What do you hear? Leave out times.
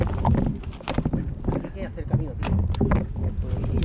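Mountain bike rolling over a dirt forest trail, filmed from the rider's camera: heavy wind buffeting and tyre rumble, with frequent rattles and knocks from the bike over the rough ground. Brief voice fragments come through now and then.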